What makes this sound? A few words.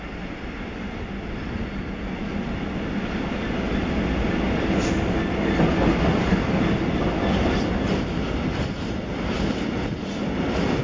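freight train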